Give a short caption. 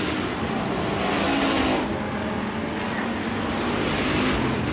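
Hobby stock race cars running laps on a dirt oval, engines revving up and easing off through the turns, with louder swells several times as cars pass close by.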